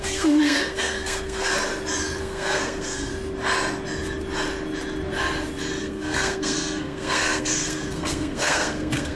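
A woman's ragged, gasping breaths, repeated every half-second to second, with a louder catching gasp about half a second in.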